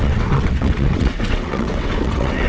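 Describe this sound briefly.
Wind buffeting the camera microphone and a mountain bike's tyres rumbling over a dry dirt trail at speed, with frequent knocks and rattles as the bike hits bumps.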